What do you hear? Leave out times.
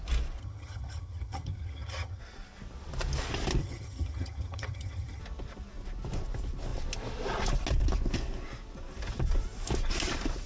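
Handling noise from thick welding cables and wiring being worked into a vehicle dash: scattered rustling with irregular knocks and thumps.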